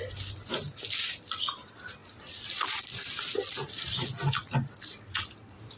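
Fingertips crinkling and scratching on a plastic sheet in short irregular crackles and clicks while picking up leftover bits of cooked Maggi noodles, with chewing and mouth sounds in between.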